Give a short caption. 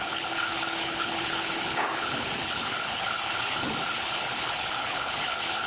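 Power saw cutting 12-foot 2x4 boards into 6-foot lengths, running steadily with a held hum.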